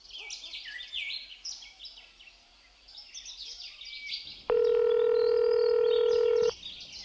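Birds chirping and singing in woodland, then a telephone calling tone heard down the line: a steady buzzy tone about two seconds long starts halfway through, pauses for about a second, and starts again near the end.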